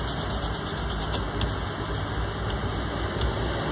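Fingertips rubbing gold metallic paste over embossed cardstock: a faint, quick scratchy rubbing with light ticks as the fingers pass over the raised pattern.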